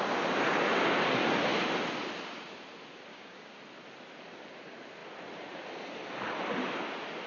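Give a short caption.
Ocean waves breaking and washing up on a beach.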